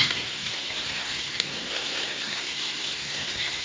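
Meat, prawns and dumplings sizzling steadily on a tabletop grill pan, with two light clicks from chopsticks against the pan, one near the start and one about one and a half seconds in.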